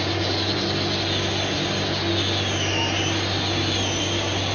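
Steady drone of ship's machinery, a constant low hum with a high whine above it that wavers slowly in pitch.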